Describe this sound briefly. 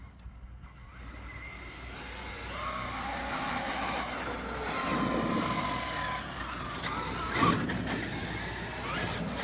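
Traxxas X-Maxx monster truck running on asphalt, driven by a 4985 1650kv brushless motor on a Hobbywing Max 6 ESC. Its motor and gear whine rises and falls with the throttle, and the drivetrain and tyre noise swells and fades as it speeds toward and away.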